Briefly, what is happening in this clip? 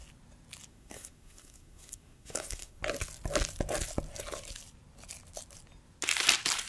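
A spatula softly working cream cheese filling in a glass bowl.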